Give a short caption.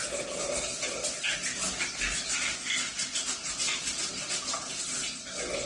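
Water running from a bathroom tap into a sink while a toy figure is rubbed and scrubbed by hand under the stream, with quick irregular scratchy rubbing strokes over the steady splash of the water.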